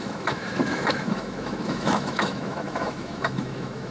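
Jeep creeping along a rough, overgrown forest trail: a faint low engine hum under about ten irregularly spaced sharp knocks and clicks, the loudest about two seconds in.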